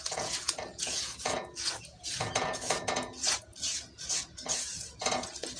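Silicone spatula beating thick besan barfi mixture in a metal pot, scraping against the sides in a quick, uneven run of wet strokes, about three a second.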